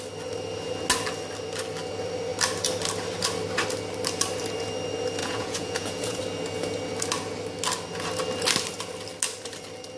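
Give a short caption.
Thin strips of 3D-printed ABS plastic being peeled and snapped off a printed part, making irregular crackling clicks and snaps over a steady hum.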